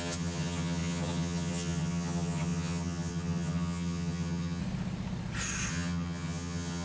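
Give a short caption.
A car's engine and road noise heard from inside the cabin while driving slowly, a steady low hum.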